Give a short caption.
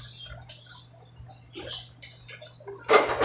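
Someone rummaging in a kitchen cupboard.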